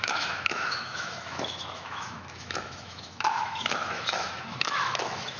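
Paddles striking a plastic pickleball in a fast pro doubles rally: a string of sharp pops at an irregular pace of roughly one or two a second, over a haze of crowd noise.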